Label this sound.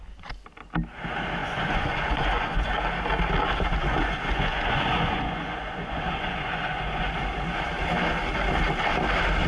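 sled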